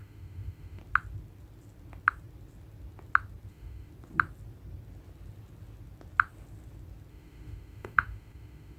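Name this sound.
phone tap sound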